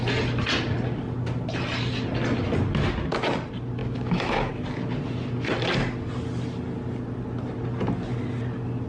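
A knife cutting through packing tape on a cardboard box and the cardboard flaps being handled and pulled open: rustling and scraping with several sharp knocks of cardboard.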